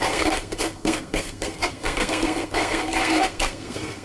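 Coarse sandpaper rubbed by hand around the cut edge of a hole-sawn hole in PVC pipe, in a rapid run of uneven scratchy strokes, taking the rough burrs off the cut.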